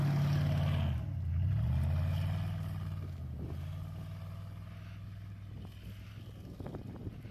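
Pickup truck engine revving hard as the truck pulls away through deep snow; the pitch drops briefly about a second in, climbs again, then the engine sound steadily fades as the truck moves off.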